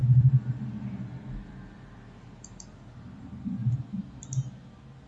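A few faint computer mouse clicks, two of them close together about two and a half seconds in, with some soft low thuds.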